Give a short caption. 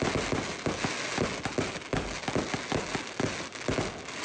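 Consumer firework cakes firing.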